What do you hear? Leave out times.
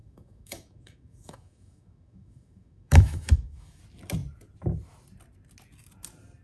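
Sheet of sublimation paper and heat transfer tape being handled by hand: scattered rustling, crinkling and clicking, with tape pulled and torn.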